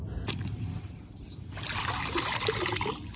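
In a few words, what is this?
water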